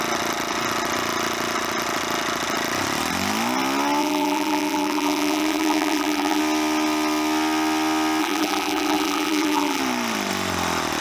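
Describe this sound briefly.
Super Custom .52 four-stroke model aircraft engine running with its propeller spinning, now with good compression after its broken valve adjustment screw was replaced.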